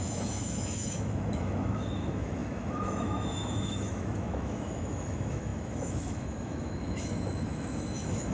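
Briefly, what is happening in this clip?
CN double-stack intermodal freight cars rolling past with a steady rumble, their wheels squealing in high tones that come and go several times.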